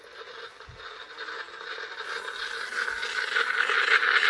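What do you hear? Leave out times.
Hiss and crackle from the surface of an old Edison Bell gramophone record, fading in and growing steadily louder. It has the thin, narrow sound of an early acoustic recording.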